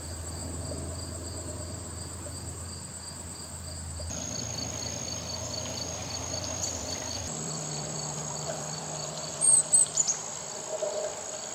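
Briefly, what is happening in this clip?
Insects chirping in a steady high trill, with a faster pulsing chirp running alongside it. A few short, sharp sounds stand out.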